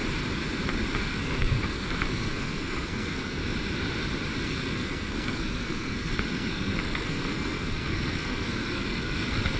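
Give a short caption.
Fast, flooded creek water rushing and breaking in waves around a whitewater kayak, with splashes of paddle strokes: a steady loud rush with a few brief louder surges.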